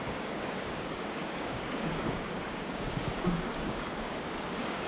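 Fast river water rushing steadily through a riffle, with one short faint click just after the start.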